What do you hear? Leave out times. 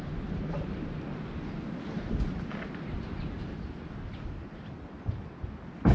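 Wind buffeting an action camera's microphone: a low rumble that comes and goes in gusts.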